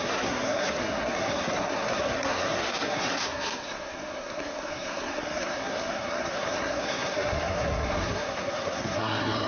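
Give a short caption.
Bulldozer diesel engine running steadily at half throttle, with a few short sharp rustles as the foil fire shelter is unfolded and shaken out.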